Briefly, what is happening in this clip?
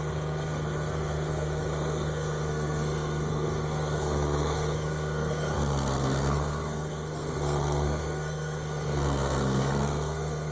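Intimidator stump grinder's engine running steadily.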